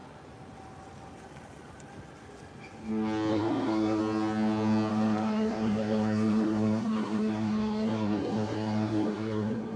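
Cruise ship's horn sounding one long, deep, steady blast of about seven and a half seconds, starting about three seconds in: a ship's departure signal at sailaway. Before it, wind on the microphone and waves washing against the rocks.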